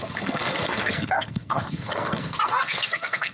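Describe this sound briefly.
Sped-up, high-pitched voices chattering too fast to make out words, mixed with sharp clicks and knocks.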